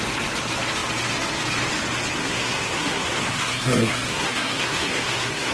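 Pool water feature running: water spills steadily from a stone wall into the swimming pool, making an even rush of falling water.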